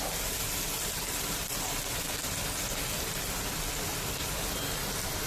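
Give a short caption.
Chopped onions, green chillies and curry leaves sizzling steadily in hot oil in a non-stick kadhai as the onions fry toward light golden.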